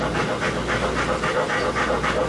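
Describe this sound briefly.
A female Rottweiler panting in quick, even breaths.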